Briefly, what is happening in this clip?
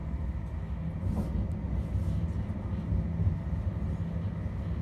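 Inside a West Midlands Metro CAF Urbos 3 tram in motion: a steady low rumble from the wheels and running gear on the rails, with a faint steady whine and scattered light clicks.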